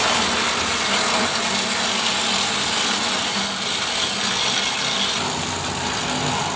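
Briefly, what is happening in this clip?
Hornby Dublo model train running on metal track, a steady hum from its electric motor with wheel rumble, slowly getting quieter as it slows on the approach to a red signal.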